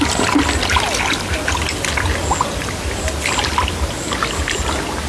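Hands working through shallow muddy water, giving faint, irregular small splashes, trickles and squelches.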